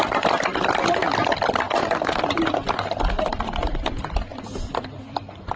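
Crowd clapping, dense at first, then dying away to a few scattered claps near the end.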